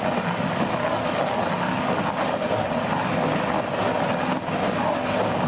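Tractor engine running steadily under load, driving a PTO-powered stump grinder whose vertical cutter is grinding a tree stump into wood chips.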